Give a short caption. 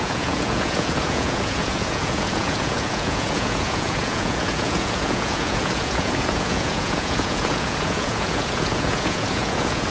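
Steady rain falling, an even hiss of drops on surfaces with no thunder.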